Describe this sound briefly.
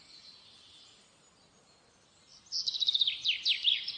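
A songbird singing.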